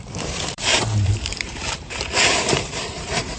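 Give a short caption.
Dry fallen leaves rustling and crackling in irregular bursts as hands move through the leaf litter and handle mushrooms.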